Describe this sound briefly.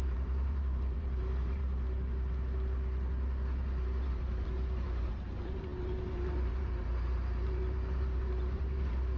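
Chenglong concrete mixer truck's diesel engine running steadily under way, heard from inside the cab as a loud, even low drone.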